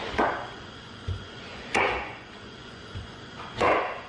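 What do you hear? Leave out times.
Chef's knife slicing an English cucumber lengthwise on a wooden cutting board.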